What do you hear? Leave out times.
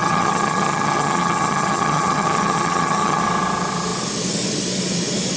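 Airbrush spraying candy paint: a steady airy hiss, over a low steady hum.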